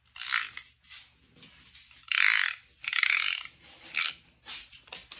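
Plastic fidget piece of an FX sensory bar worked by hand to show off its sound. It gives several short rasping bursts a second or so apart, then a quicker run of clicks near the end.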